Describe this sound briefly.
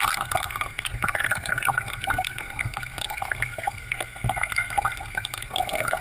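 Shallow river water rushing steadily over gravel.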